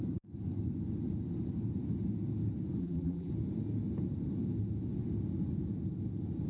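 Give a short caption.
Steady low rumble of an airliner's engines and rushing air, heard inside the passenger cabin during the descent to land.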